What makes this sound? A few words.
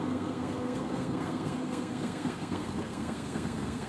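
freight train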